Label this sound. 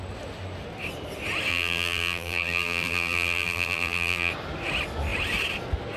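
RC car motor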